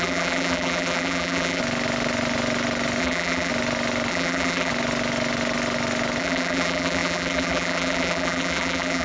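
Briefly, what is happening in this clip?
Steady, unchanging rough mechanical drone with a constant low hum and a higher whine held over it.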